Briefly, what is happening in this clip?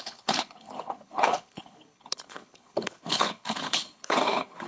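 Crumpled paper, plastic wrappers and small cardboard boxes rustling and crunching as a toy wheel loader is shoved through a pile of play trash, in irregular bursts, some louder than others.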